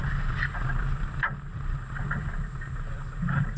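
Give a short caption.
Water slapping and splashing against the hull of a small fiberglass fishing boat on choppy water, over a steady low rumble of wind on the microphone, with a few short knocks.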